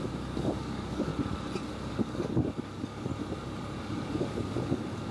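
Motorcycle engine running as it rides along a wet road, with tyre noise from the wet pavement under a steady uneven rumble.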